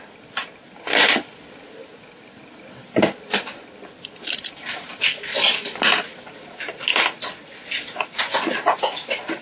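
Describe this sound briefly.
Irregular soft rustles, scratches and clicks as a Bengal cat plays with and chews at a charger cable. A few sharper clicks stand out.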